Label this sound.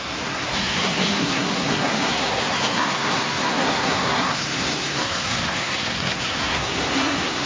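road traffic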